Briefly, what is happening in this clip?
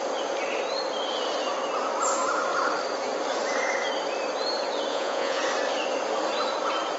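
Morning bird chorus: many small birds giving short chirps and calls over a steady high insect drone and a background hum.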